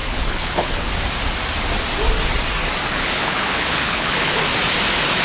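Wind blowing: a steady rushing hiss with gusty low rumbles in the first half, settling into an even rush near the end.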